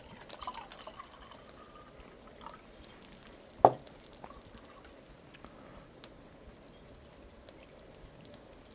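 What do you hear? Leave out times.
Red wine poured from a small bottle and from a stainless steel mug over meat in a pot, a faint trickling.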